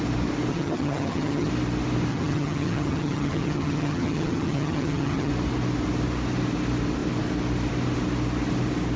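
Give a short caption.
Small passenger ferry's engine running steadily at cruising speed, a constant low hum.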